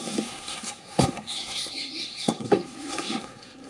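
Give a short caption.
Unpacking noise: polystyrene foam packing blocks squeaking and rubbing against cardboard and plastic wrap, with several knocks as the packed welding machine is lifted out and set down on a wooden stool.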